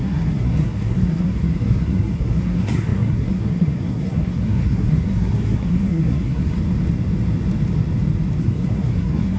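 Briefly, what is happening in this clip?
Steady low rumble of a Boeing 737 Next Generation airliner's engines and airflow heard inside the passenger cabin while descending toward landing, with a faint steady hum above it.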